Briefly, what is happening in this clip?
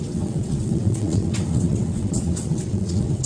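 Wood fire crackling.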